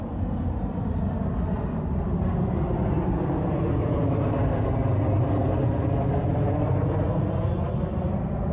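A jet airplane passing overhead: a broad engine rumble that swells to its loudest about halfway through and then fades, with a faint high whine slowly falling in pitch.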